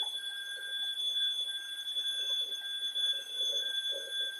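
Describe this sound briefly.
Dyson V6 and Proscenic P8 Max cordless stick vacuum cleaners running together on carpet.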